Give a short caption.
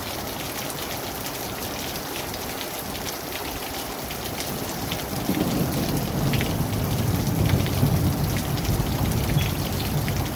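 Steady rain falling, with single drops ticking close by. A few low rumbles come and go.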